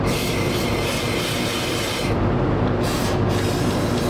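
Pneumatic undercoating spray gun with an extension wand hissing as it sprays Fluid Film oil into the truck's body cavities: one spray of about two seconds, a pause, a short burst, then another spray near the end. A steady low hum runs underneath.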